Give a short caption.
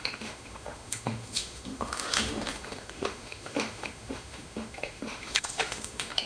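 Close-up eating sounds of a person chewing and biting through goat trotters (mutton paya) in gravy with rice: irregular wet smacks and clicks of the mouth, with now and then a crunch.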